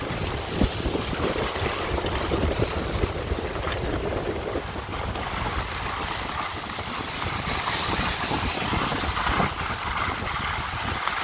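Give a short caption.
Wind buffeting the microphone of a skier moving downhill, with skis hissing and scraping over packed snow.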